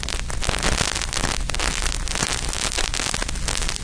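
Vinyl record surface noise at the start of side two: irregular clicks and pops over hiss, with a low steady hum, the stylus running in the groove before the recorded sound begins.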